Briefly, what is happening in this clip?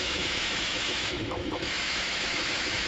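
Bambu Lab A1 3D printer running a print, its toolhead motors and fans sped up into a steady, even whirring noise.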